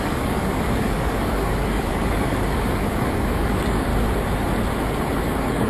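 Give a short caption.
Heavy rain and road water pounding a car as it drives along a flooded road, heard from inside the car as a loud, steady rush of noise.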